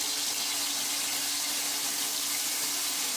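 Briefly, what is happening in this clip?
Steady hissing from a pot of ghee heating on a gas stove, over a low, unchanging hum.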